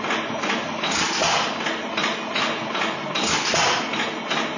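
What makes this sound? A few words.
machine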